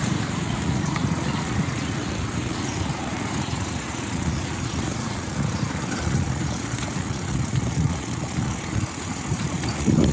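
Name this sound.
rooster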